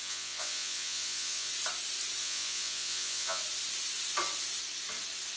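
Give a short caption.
Shrimp sizzling in stainless steel skillets, with a steady frying hiss.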